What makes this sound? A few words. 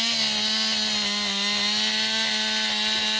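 chainsaw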